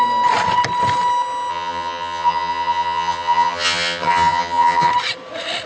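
Steady high-pitched whine of a radio-controlled model truck's electric drive, cutting out twice for about half a second, with a few short scraping crackles.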